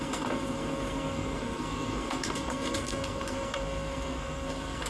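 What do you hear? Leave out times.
Brother HL-2035 laser printer printing a configuration page: a steady motor whine with scattered sharp clicks from the paper feed.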